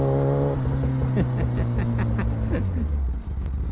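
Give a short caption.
Kawasaki ZX-10R's inline-four engine heard from the rider's seat while riding.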